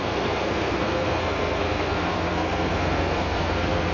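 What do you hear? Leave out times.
Loud, steady din of a ship's engine room with its Wärtsilä diesel and auxiliary machinery running: a dense even noise over a deep hum, with a few steady whining tones.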